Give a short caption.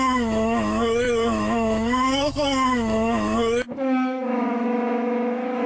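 A man's long, drawn-out wail, a mock lament that swells and wavers in pitch, over a low rumble inside the car.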